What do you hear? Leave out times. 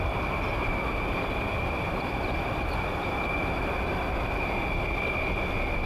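Fighter jet engine noise: a steady low rumble with a constant high whine over it.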